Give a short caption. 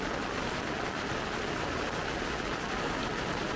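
Heavy rain falling steadily, pattering on an umbrella overhead and on the wet ground, with no let-up.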